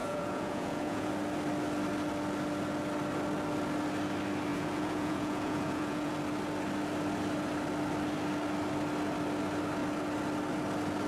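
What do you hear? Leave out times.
Electric-motor machinery of a sludge pellet production line running steadily, including an inclined belt conveyor's motor and gearbox: a constant hum and whine over a mechanical noise.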